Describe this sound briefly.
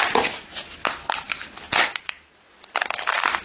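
Kinder Joy egg being unwrapped by hand: the printed wrapper crinkling and tearing, the plastic capsule being pulled open and its foil lid peeled back.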